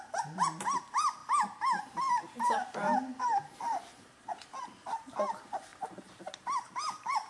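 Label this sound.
puppy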